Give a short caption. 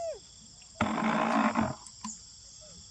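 Macaques calling.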